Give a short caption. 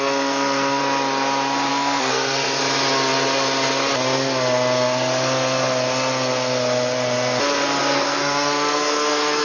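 Leaf blower running steadily with a rush of air, blowing dead caterpillars off paving stones; its engine note steps up and down slightly a few times.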